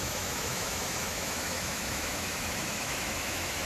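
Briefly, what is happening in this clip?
Waterfall pouring into a rocky plunge pool: a loud, steady rush of falling water.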